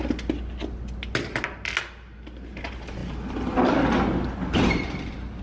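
A post office mail-drop chute's metal pull-down flap being worked as mailers are dropped in: a run of sharp clicks and clanks, two longer rattling rushes around three and a half and four and a half seconds in, and a thump near the end.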